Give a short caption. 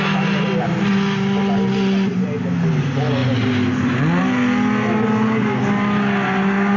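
Several folkrace cars racing together, their engines revving up and down in pitch through gear changes and corners.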